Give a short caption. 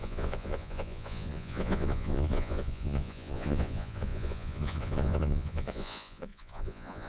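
Wind buffeting the camera microphone over the rattle and clatter of a mountain bike and its tyres on a rough dirt-and-gravel trail descent.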